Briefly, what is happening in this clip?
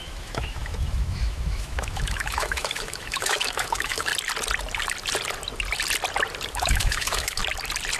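Hands swishing and rubbing dried soup herbs and red dates in a plastic basin of water.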